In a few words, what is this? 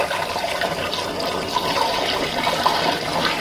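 liquid pouring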